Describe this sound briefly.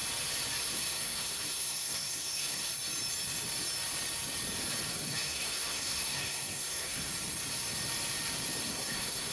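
Coal train's freight cars rolling past: a steady rolling noise of steel wheels on rail, with high-pitched squealing from the wheels held throughout.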